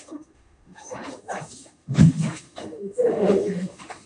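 Indistinct voices of people talking near the microphone, with a loud burst of voice about two seconds in and a longer loud stretch near the end.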